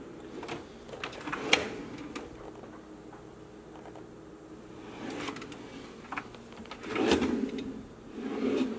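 Wooden kitchen drawers sliding open and shut on their runners, with a sharp click about one and a half seconds in and longer sliding sounds near the end, the loudest about seven seconds in.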